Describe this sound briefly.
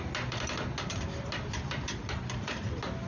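Two metal spatulas chopping and tapping on the steel cold plate of a rolled ice cream pan: a quick, irregular clatter of sharp metallic clicks.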